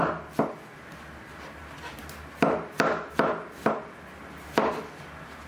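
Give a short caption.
Knife chopping through watermelon wedges and striking a wooden cutting board, in quick runs of four to six sharp knocks with short pauses between them.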